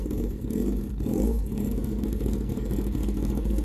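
Kawasaki ZX-10R's inline-four engine running steadily at idle, seconds after a cold start.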